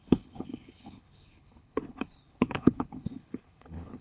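Hard plastic clicks and knocks as the parts of an action-camera mount are handled and pulled apart: a sharp click about a third of a second in, then a quick cluster of clicks and taps in the last two seconds.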